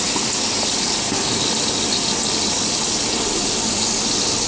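Cornmeal-battered hot dogs (corn dogs) deep-frying in a skillet of hot oil: a steady sizzling and bubbling, with an occasional faint crackle.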